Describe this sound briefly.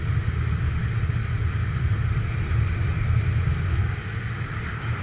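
Steady rush of airflow buffeting the microphone during descent under a paraglider wing, with a low rumble and a hiss that swell and ease slightly.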